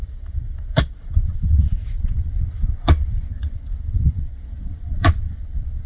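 Three sharp knocks, about two seconds apart, over a steady low rumble.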